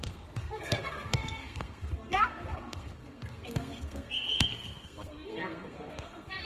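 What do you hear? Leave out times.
Futsal ball being kicked and bouncing on a sports-hall floor, sharp thuds echoing in the hall, with players and spectators calling out.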